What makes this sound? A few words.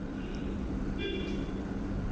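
whiteboard marker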